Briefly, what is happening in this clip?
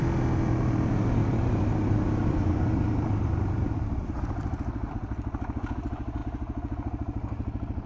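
Suzuki DR-Z400 supermoto's single-cylinder four-stroke engine running at road speed under heavy wind noise on the helmet microphone.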